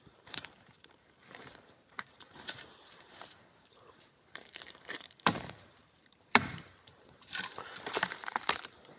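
Dry twigs and branches snapping and cracking in woodland. Two sharp woody knocks come about five and six seconds in, followed by a burst of crackling.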